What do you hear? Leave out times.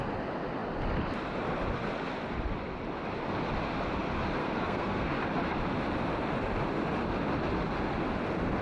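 Whitewater rapids on a river running high after heavy rain, rushing steadily and loudly around a packraft.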